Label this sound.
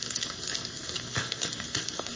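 frying eggs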